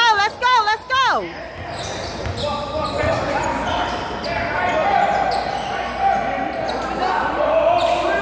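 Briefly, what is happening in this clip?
Live basketball game sound in a large, echoing gym: the ball bouncing on the hardwood court amid players' and spectators' voices.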